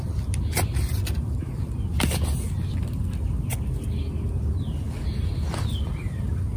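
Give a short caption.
Soft scraping and rustling of potting soil and dry leaves worked by gloved hands and a hand trowel in plastic nursery pots.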